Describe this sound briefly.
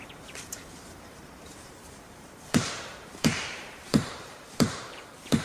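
An axe chopping into wood.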